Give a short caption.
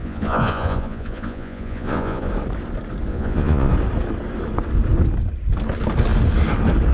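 Mountain bike riding fast down a rough dirt trail: wind rushing over the camera microphone, knobby tyres on loose dirt and rocks, and the bike rattling and knocking over bumps.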